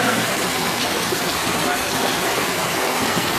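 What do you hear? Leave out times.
A small waterfall cascading over rock into a pool: a steady rush of falling water.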